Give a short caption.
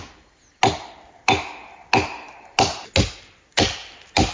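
Hatchet blows chopping branches off a felled tree trunk.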